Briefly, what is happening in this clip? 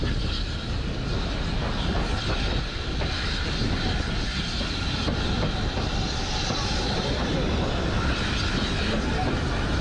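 Steam train running, with steady rumble and rail clatter.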